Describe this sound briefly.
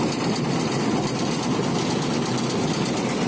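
New Holland combine harvester running: a loud, steady mechanical drone from its engine and working parts.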